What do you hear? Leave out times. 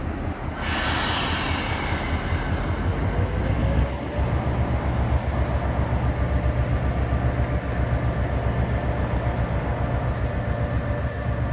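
Diesel engine of an EMD G-16 locomotive running as it shunts.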